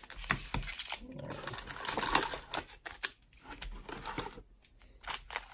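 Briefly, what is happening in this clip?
Baseball trading cards clicking and flicking against each other as a stack is thumbed through.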